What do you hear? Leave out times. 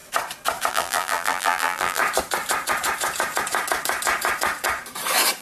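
Kitchen knife chopping vegetables on a cutting board.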